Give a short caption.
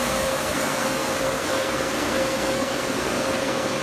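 D&S Super 5000 car wash's overhead dryer blowers running: a loud, steady rush of air with a constant whine.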